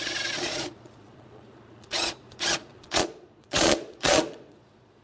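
Cordless drill driving an 8 mm socket on a worm-gear hose clamp, tightening the clamp: one steady run of about a second, then five short trigger bursts.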